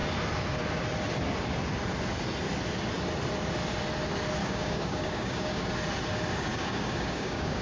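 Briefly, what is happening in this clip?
Airbus A330-300's Rolls-Royce Trent 700 turbofans at takeoff thrust, running loud and steady through the takeoff roll and climb-out.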